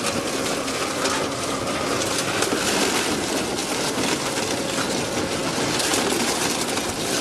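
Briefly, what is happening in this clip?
Twin-shaft shredder crushing and tearing up a small van's body: continuous crunching and grinding of metal with many small cracks and snaps, over a steady hum from the machine.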